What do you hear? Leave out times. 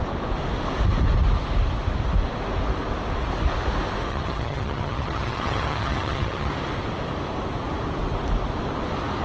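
Ocean surf washing onto the beach in a steady rush.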